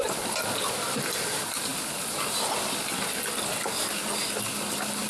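Scattered light clicks and taps of cutlery and dishes during a meal, irregular, about one every half second to second.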